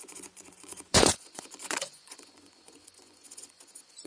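Hand ratchet clicking rapidly as a door-trim bolt is turned, then a loud sharp knock a little over a second in and a smaller one about a second later.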